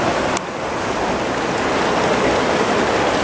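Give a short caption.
Steady rush of fast-flowing river water.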